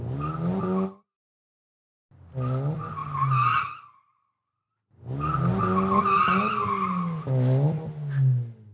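Car tyres squealing over a revving engine, in three bursts, the longest near the end, the engine pitch rising and falling within each.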